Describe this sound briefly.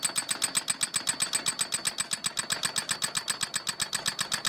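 Truck-mounted post-driving hammer pounding a roadside post into the ground.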